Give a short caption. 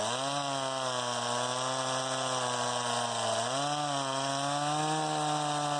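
STIHL MS 260 two-stroke chainsaw running at full throttle, bucking a log.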